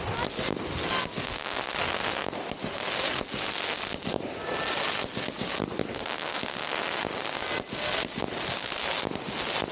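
Fireworks firing shot after shot from the ground: irregular sharp bangs and pops, several a second, over a steady hiss that swells and fades.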